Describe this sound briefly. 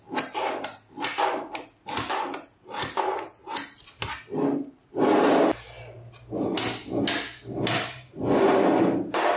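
Small magnet balls clicking and clacking as they are handled: they snap onto one another and are pressed and slid into flat slabs by hand. The clicks come in quick, irregular runs, some blurring into short rattles, with a couple of brief lulls.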